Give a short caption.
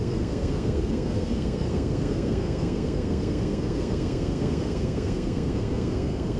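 Steady, loud wind buffeting on the camera's microphone as a car drives at track speed.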